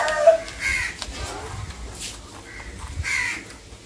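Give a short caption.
A bird calling.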